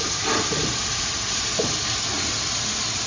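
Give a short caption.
Southern Pacific 4449, a GS-4 4-8-4 steam locomotive, standing and hissing steam steadily.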